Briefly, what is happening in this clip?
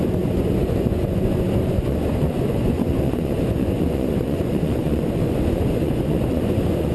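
Wind rushing over the camera microphone on a moving sport bike, mixed with the Honda CBR1000RR's inline-four running steadily at cruising speed, its pitch rising and falling gently.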